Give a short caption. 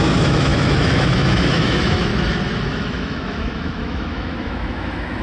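Four Engine Alliance GP7200 turbofans of an Airbus A380-861 at climb power as the jet passes overhead.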